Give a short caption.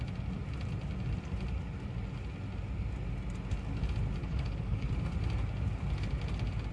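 Old Isuzu Panther van driving, heard from inside the cab.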